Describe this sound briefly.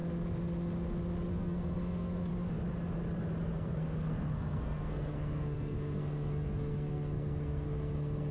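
Suzuki Bandit 650's inline-four engine running at steady cruising revs through a Black Widow aftermarket exhaust, heard from the rider's seat.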